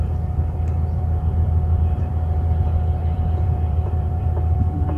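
Engine of a passing river boat running steadily: a continuous low drone with a thin, even whine above it.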